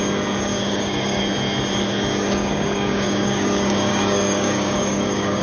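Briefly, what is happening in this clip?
Electric stand mixer running steadily at speed, its whisk beating whipping cream with canned cream (qishta) in a stainless steel bowl: a constant motor hum and whir.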